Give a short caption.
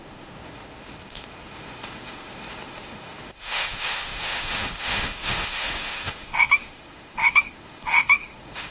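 A steady high trill with a faint hiss.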